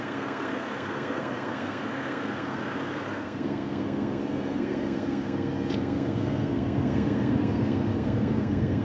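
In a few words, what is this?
fire engine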